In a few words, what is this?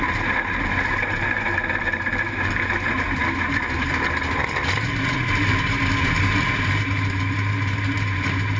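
race car engine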